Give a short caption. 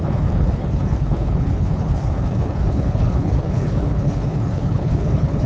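Inside a semi truck's cab while cruising: a steady low engine drone mixed with tyre and road noise.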